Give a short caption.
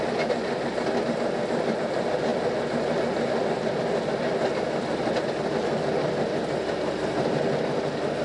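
Fairmont MT14 rail speeder running along the track: engine, chain drive and steel wheels on the rails make a steady running noise. The transmission, chain and wheels don't sound quite right, an early sign of the rear axle that was starting to break.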